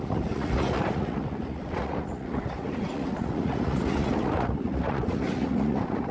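A double-stack intermodal freight train passes close by: a steady rumble of wheels on rail with a few sharp clacks. Wind buffets the microphone.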